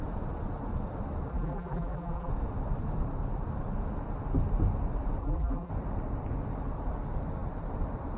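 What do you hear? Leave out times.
Steady road noise of a moving car.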